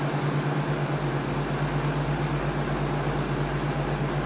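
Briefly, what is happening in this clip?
Steady, unchanging mechanical hum with a strong low tone and fainter overtones above it.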